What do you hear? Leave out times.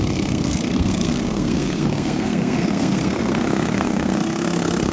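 Several racing go-kart engines buzzing as the karts race around a dirt oval. Their pitch wavers up and down as they go through the corners and pass.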